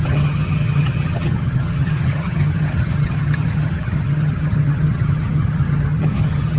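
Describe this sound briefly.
A steady, loud low rumble, with faint brief rustles now and then.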